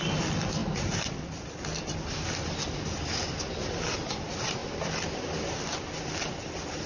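Wide-tooth comb dragged through wet, product-coated coily hair to detangle it, making faint, irregular crackles and clicks.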